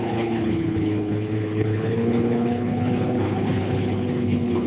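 Off-road vehicle engine running loudly and steadily, its pitch sagging slightly and then stepping up about two seconds in.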